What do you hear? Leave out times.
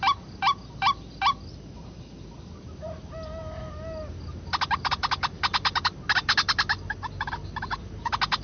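White-breasted waterhen calls played through a small speaker as a trapping lure.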